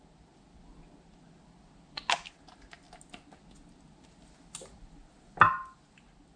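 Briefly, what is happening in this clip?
Handling noise from small plastic bottles and tubes of colored glue being opened, squeezed and put down: about eight short clicks, scratches and rattles with quiet between them. Two of them are knocks with a short ring.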